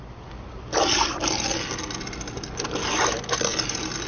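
A Hot Wheels Gotta Go die-cast toy truck skidding and rolling across a hard tabletop, its small plastic wheels scraping as it is pushed into a drift, starting about a second in.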